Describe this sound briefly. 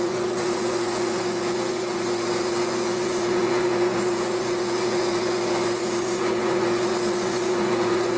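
JET belt and disc sander running steadily with a strong motor hum, along with the dust-collection exhaust system, while a balsa wood dragster body is pressed against the sanding belt. The hiss of the sanding comes and goes as the piece is worked.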